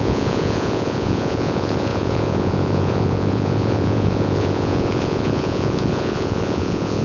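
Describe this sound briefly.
Honda Forza 300 scooter's single-cylinder engine running under way, over a steady hiss of wind and tyres on the wet road.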